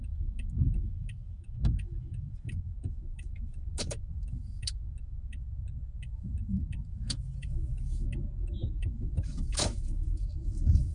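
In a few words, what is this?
car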